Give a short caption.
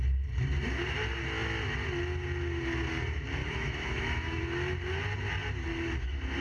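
Mustang drag car's engine idling in the staging lanes, heard from inside the cabin as a loud, uneven low rumble.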